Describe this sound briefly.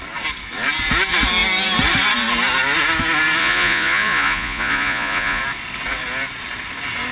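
KTM motocross bike engine revving hard and dropping off again and again as the rider accelerates, shifts and brakes through corners and straights, heard from a camera on the bike with wind and dirt noise.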